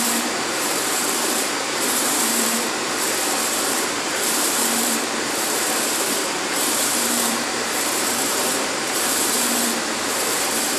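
UV flatbed inkjet printer running while it prints on a plastic sheet: a steady, loud machine hiss whose top end dips about once a second, with a short low hum about every two and a half seconds.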